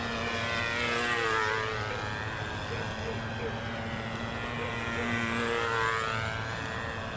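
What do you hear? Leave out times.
Model biplane's small engine and propeller running at a steady high pitch.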